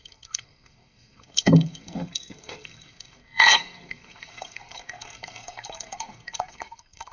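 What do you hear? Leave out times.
Cutlery and glassware clinking at a quiet dinner table.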